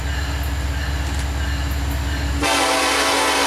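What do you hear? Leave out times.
Norfolk Southern diesel freight train approaching, its locomotive's multi-note air horn sounding a long blast, a short one and another long one, the grade-crossing signal pattern. Between blasts the low rumble of the diesel engines grows louder as the train nears.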